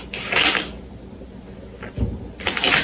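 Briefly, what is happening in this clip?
Yellow padded paper mailer crinkling and rustling in short bursts as it is cut with scissors and pulled open by hand.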